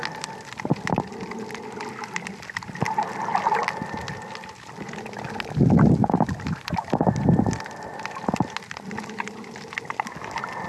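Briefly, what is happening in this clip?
Underwater sound picked up by a submerged camera.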